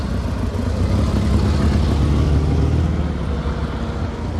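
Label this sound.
truck engine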